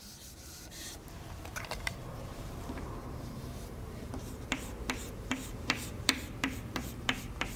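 Chalk on a chalkboard: a faint scrape at first, then quick diagonal hatching strokes from about halfway in, each a short sharp tap-and-scratch, about three a second, over a low steady hum.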